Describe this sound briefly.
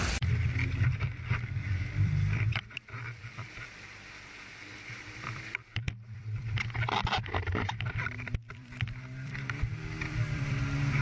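Jet ski engine running at speed with water rushing and spray splashing against the camera.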